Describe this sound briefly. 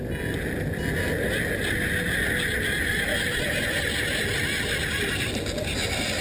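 Small electric motors and gearing of a Hobby Engine RC excavator whining steadily as it tracks across grass.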